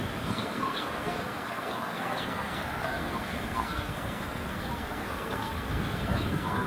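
Birds chirping in short scattered calls, over wind gusting on the microphone.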